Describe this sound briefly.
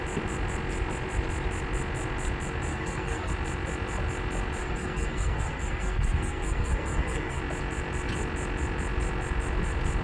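A steady hum with several fixed tones over a low rumble, unchanging throughout.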